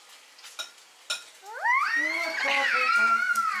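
Cutlets sizzling faintly in a frying pan, with a few light clicks. About halfway through, a toddler lets out a high-pitched squeal that rises and is held for about two seconds, the loudest sound here.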